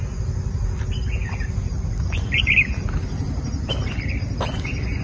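Small birds chirping in several short bursts, a few quick high notes each time, over a steady low rumble.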